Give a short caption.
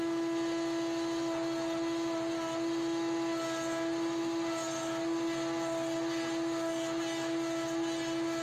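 Wood-Mizer WM4500 bandsaw sawmill running with a steady mechanical hum and whine.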